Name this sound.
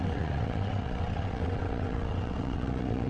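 motorcycle engine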